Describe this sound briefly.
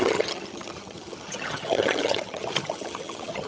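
Water sloshing and swishing as someone wades through a shallow stream, in four or so separate surges, with a few sharp clicks in between.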